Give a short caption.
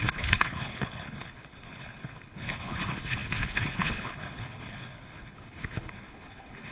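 River water running past.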